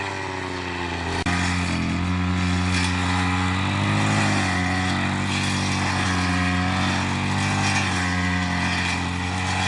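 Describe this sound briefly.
A small engine running steadily throughout.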